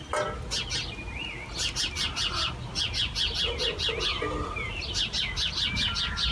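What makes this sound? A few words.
sparrow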